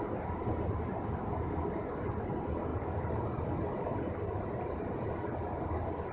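Steady rumble of the BART Oakland Airport connector's cable-hauled people-mover car running along its elevated guideway, heard from inside the car.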